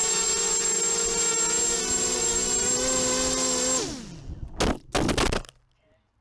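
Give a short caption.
ZMR250 quadcopter's brushless motors and propellers whining steadily in a hover, heard close up from the onboard camera.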